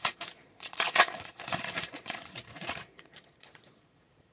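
Wrapper of an Upper Deck hockey card pack crinkling and tearing open as the pack is opened and handled, a quick run of crackles for about three seconds, then a few faint ticks.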